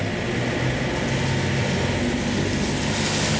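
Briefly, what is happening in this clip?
A sailboat's inboard diesel engine running at high throttle.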